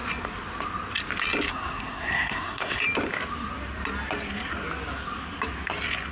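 A steel ladle stirring curd into a thin curry in a stainless steel pot, clinking and scraping irregularly against the pot's sides and bottom, with the sharpest clinks about two and a half seconds in.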